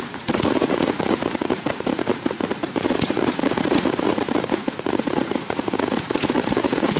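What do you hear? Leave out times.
Fireworks going off without a break: a dense, continuous crackle of many rapid small bangs, loud throughout.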